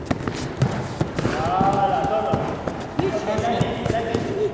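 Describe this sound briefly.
Quick barefoot steps, stamps and thuds on tatami mats from karate footwork drills.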